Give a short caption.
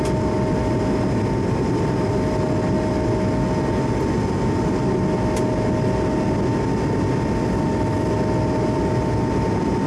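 Steady cabin noise of an Airbus A220-300 in flight, heard from a seat by the wing: a constant rush of engine and airflow from its Pratt & Whitney PW1500G geared turbofans, with a steady whine.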